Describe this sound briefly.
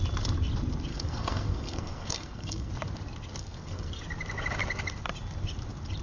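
House sparrows chirping at a seed feeder.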